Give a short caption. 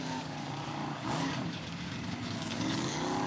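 Engine of a lifted Ford F-350 mega mud truck running through its bull-horn exhaust stacks, revving up and down as it drives through the mud, its pitch rising and falling several times.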